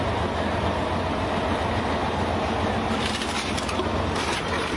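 Kirovets K-700 tractor's diesel engine running steadily under load as the tractor rolls onto a car; from about three seconds in, a run of sharp cracks and crunches as the car's body is crushed under the tyres.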